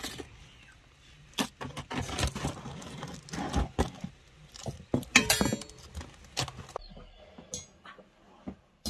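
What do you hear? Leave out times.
Metal rod and utensils knocking, clinking and scraping against a clay tandoor oven and its stacked flatbread, in irregular sharp strokes.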